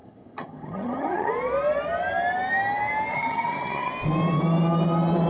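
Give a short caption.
Bell 206 helicopter's Allison 250 turbine engine starting.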